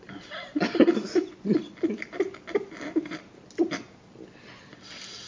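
A man laughing behind his hand: a run of short, muffled laugh pulses, about three a second, starting about half a second in, then a breathy exhale near the end.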